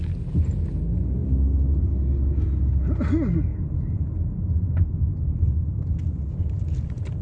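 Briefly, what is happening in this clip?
Car cabin road noise while driving: a steady low rumble of tyres and engine, with the engine note rising a few times as the car picks up speed.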